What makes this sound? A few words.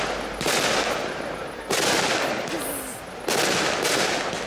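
fireworks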